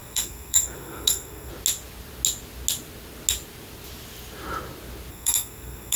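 Milwaukee hand ratchet clicking: single faint, sharp clicks about two a second, with a pause of about two seconds partway through.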